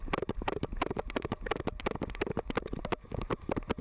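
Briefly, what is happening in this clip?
Rapid, irregular knocking and rattling of a camera strapped to a running dog, with wind rumbling on the microphone.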